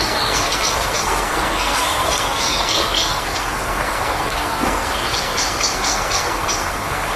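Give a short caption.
Steady rush of river water.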